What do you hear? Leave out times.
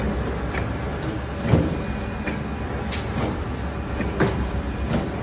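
Green soap bars knocking and sliding against a metal table as rows of them are pushed along, with a few sharp knocks scattered through, over a steady low machinery hum.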